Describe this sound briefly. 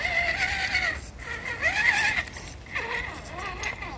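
A dog whining in a string of short, high whimpers that rise and fall in pitch, over the trickle of a shallow stream.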